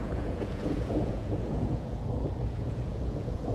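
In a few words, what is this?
rumble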